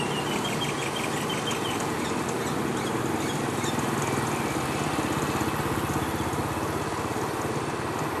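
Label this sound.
combine harvester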